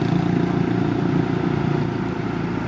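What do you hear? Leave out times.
Road traffic: a motor vehicle engine running steadily close by.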